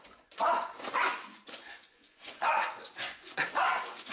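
Dog barking: about four short, loud barks at uneven intervals.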